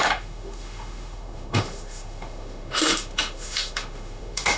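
Sheet-metal housing of an Xbox One X being lifted, turned over and set down: a scatter of short metallic clanks and knocks. The loudest comes right at the start, a cluster about three seconds in, and one more near the end.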